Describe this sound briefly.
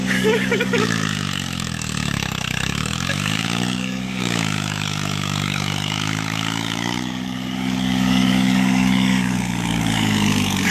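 Farmtrac 60 tractor's diesel engine revving hard and easing off again and again while straining to drive out of deep mud.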